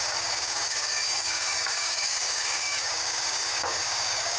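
Sawmill band saw running steadily with a high hiss, its blade cutting lengthwise through a hand-fed plank of rain tree wood, with a few sharp knocks of wood against the table.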